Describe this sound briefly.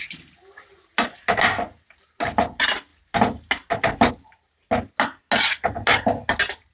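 Metal slotted spatula clinking and scraping against a nonstick frying pan while penne is stirred into tomato sauce.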